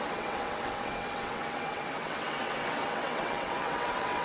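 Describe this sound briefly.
Airliner jet engines running: a steady hiss with a constant whine held at one pitch.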